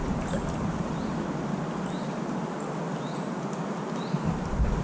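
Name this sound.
sniff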